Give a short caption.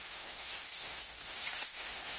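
Plastic packaging film crinkling and crackling irregularly as it is pulled off a stainless-steel spice rack.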